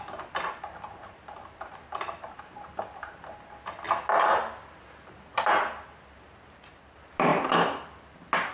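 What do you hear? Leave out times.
Hands working on a Bosch POF 1400 ACE plunge router on a wooden workbench, taking screws out of its base: scattered light clicks and small metal knocks.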